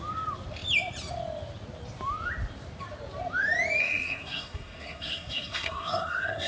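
Animal calls in the trees: short chirps, a repeated low note, and several whistled calls that rise in pitch. The longest and loudest rises about three and a half seconds in.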